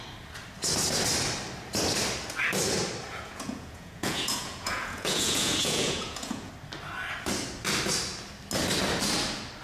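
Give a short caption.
Gloved punches landing on hanging Lonsdale punching bags.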